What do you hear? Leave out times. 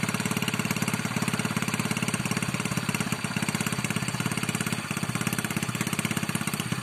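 Mini bobber pocket bike's small engine being started.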